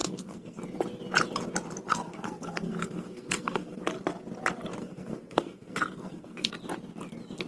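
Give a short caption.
Close-miked mouth sounds after eating raw snakehead fish: many short wet lip smacks and tongue clicks.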